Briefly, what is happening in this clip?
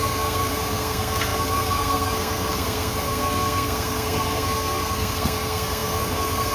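An engine idling steadily: an even low rumble with two faint steady tones above it.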